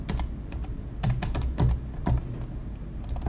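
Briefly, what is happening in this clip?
Typing on a computer keyboard.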